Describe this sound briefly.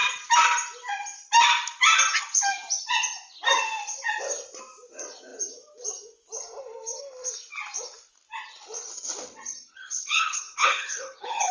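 Several dogs barking and yipping.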